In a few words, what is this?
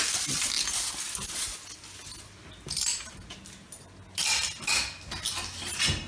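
door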